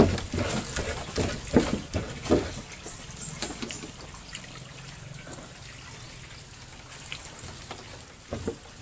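Stone pestle crushing tomatoes and chilies into sambal in a stone mortar: a few separate strokes, mostly in the first four seconds, then only faint sounds.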